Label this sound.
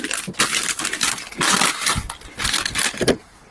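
crisp packet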